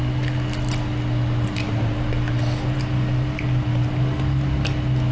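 Eating sounds: soft wet chewing and a few scattered light clicks of utensils against dishes, over a steady low hum.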